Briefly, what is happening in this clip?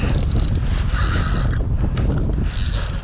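Spinning reel being cranked against a hooked salmon, its gears whirring and clicking under load, over a low rumble, with the angler's heavy panting breaths.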